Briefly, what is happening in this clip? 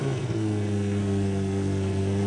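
Single-seater hill-climb racing cars at full throttle.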